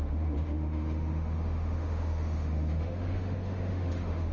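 VW Polo race car's engine running while being driven, heard from inside the cabin: a loud, steady low drone.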